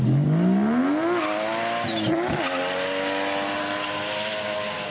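Toyota Chaser JZX100 drift car's 1JZ straight-six revving hard as the car launches, with a sharp dip and recovery about two seconds in. It is then held at high revs while the rear tyres spin and squeal through a smoking drift.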